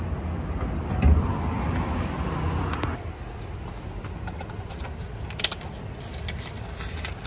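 Steady low rumble of road traffic, with a dull thump about a second in and a short sharp click past the middle.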